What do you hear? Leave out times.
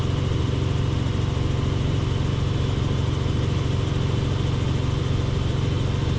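Helicopter in flight heard from aboard: a steady, loud low drone of rotor and engine with a faint high whine above it that drifts slightly in pitch.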